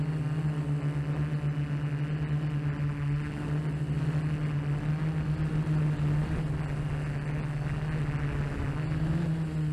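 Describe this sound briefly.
Hovering drone's motors and propellers, a steady whine with a constant pitch, heard from the camera on the drone itself.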